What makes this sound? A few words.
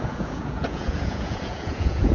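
wind noise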